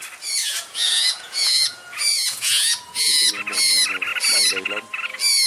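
Red-whiskered bulbul calling over and over, loud short chirpy phrases at about two a second. A lower, rougher chatter runs underneath for a second or two in the middle.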